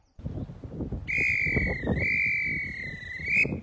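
A whistle blown in one long, steady blast of about two and a half seconds that dips slightly in pitch midway and rises at the end, over wind noise on the microphone.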